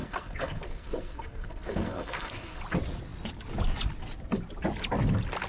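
Small boat rocking on choppy water, with water slapping the hull and scattered knocks and thumps.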